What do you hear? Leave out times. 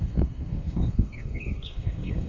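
Wind noise on the microphone, with many faint, short bird chirps scattered high above it and a steady high hiss.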